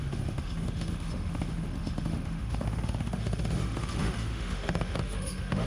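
Trials motorcycle engine running at low revs as the bike crawls through rocks, with the throttle opened a few times from about three and a half seconds in as it climbs over a boulder.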